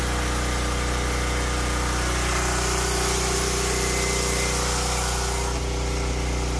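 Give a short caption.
Ridgid portable generator engine running steadily under load, powering the off-grid inverter and charging the batteries.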